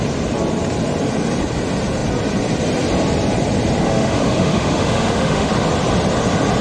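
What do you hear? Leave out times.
Surf breaking on a beach, a steady roar of waves, with wind rumbling on the microphone.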